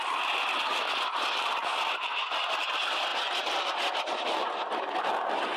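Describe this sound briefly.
Red Arrows BAE Hawk T1 jets passing overhead.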